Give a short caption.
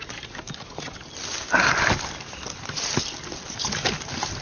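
Leafy branches rustling and swishing against a head-mounted action camera, mixed with scrapes and taps of hands on a coconut palm's rough bark as a climber works up the trunk.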